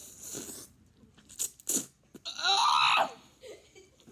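Ramen noodles slurped noisily. A hissing suck fills the first second, two quick short slurps follow, and about two and a half seconds in comes a louder, squeaky slurp whose pitch wavers.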